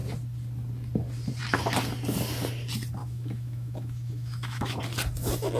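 Pages of a large art book being turned by hand: faint paper rustles and slides in two clusters, about one and a half seconds in and again near the end.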